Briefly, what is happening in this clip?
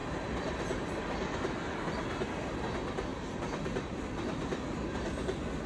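Covered hopper cars of a freight train rolling past close by, their steel wheels clacking over the rail joints.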